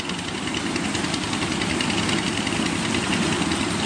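Steady rush of a shallow river flowing over rocks, a constant loud noise heaviest in the low end.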